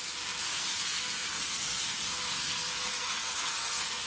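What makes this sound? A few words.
steam locomotive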